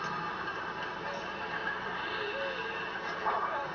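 TV episode soundtrack playing quietly: a steady low background with a few faint, indistinct voice-like sounds.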